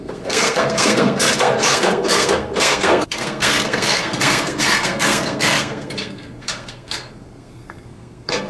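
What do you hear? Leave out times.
Ratchet wrench with a half-inch socket clicking rapidly as it unthreads mounting nuts from a steel housing.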